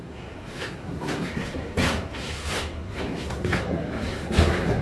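Irregular rustling and shuffling from someone moving about with a handheld camera in a small tiled bathroom, with a sharp click near the end.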